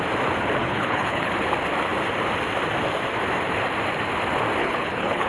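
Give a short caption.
Wind buffeting the microphone over waves washing against shore rocks: a steady rushing noise.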